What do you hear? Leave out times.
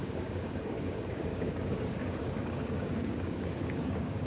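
Steady mechanical drone with a low hum.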